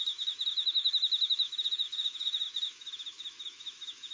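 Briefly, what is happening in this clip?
An insect trilling.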